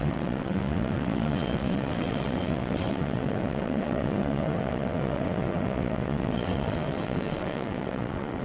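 A double-deck regional train hauled by DB class 111 electric locomotive 111 148-3 rolls out over the station's points with a steady rumble of wheels on track. A high wheel squeal rises twice, about one and a half seconds in and again about six and a half seconds in.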